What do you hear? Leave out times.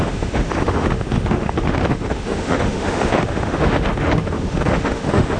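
Wind buffeting the microphone on the open deck of a moving ferry, in loud irregular gusts, over the rush of water churned along the hull.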